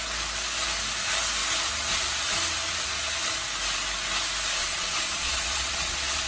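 Chopped green bell peppers and onions sizzling steadily in oil in an open nonstick frying pan over a medium-high gas flame, stirred with a silicone spatula.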